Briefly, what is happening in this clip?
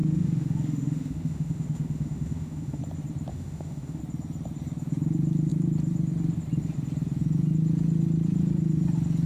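A steady low motor hum that swells and fades several times.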